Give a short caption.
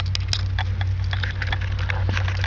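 A motor running steadily with a low, even hum.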